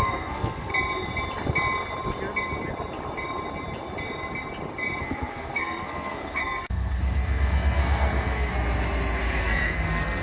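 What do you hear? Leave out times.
CSX diesel-electric yard locomotives running.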